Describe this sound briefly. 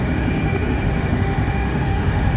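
Bell 230 helicopter's twin turbine engines and rotor running steadily on the helipad. A loud, even rumble with a steady whine, no change in pitch or loudness.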